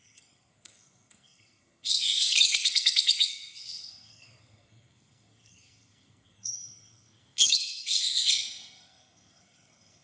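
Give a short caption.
A lovebird giving shrill, harsh chattering calls in separate bursts.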